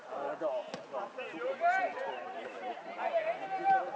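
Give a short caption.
Voices calling out and talking across an outdoor football pitch, men's voices, ongoing, without clear words, with the loudest call a little after the midpoint.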